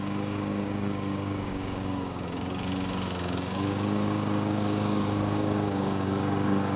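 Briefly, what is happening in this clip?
Electric Sky 40 RC model airplane's motor and propeller buzzing steadily as it flies its landing approach.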